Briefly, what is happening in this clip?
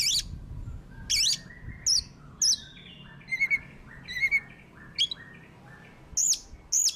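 Oriental magpie-robin singing loudly: varied phrases of short clear whistles and quick rising sweeps.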